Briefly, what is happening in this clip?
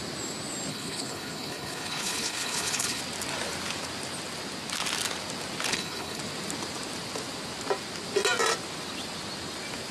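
Outdoor ambience: a steady faint hiss.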